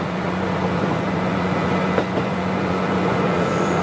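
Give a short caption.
KiHa 40 diesel railcar running on the line: a steady diesel engine drone over wheel-and-rail rumble.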